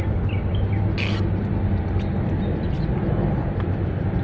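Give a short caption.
A steady low rumble with a faint hum underneath.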